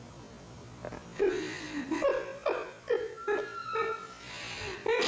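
A small puppy barking in short, high yips, a couple of times a second, starting about a second in.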